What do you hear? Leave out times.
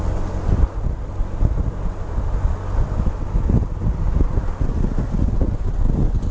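Wind buffeting the camera microphone on a moving motorcycle, over a steady low rumble of engine and road noise.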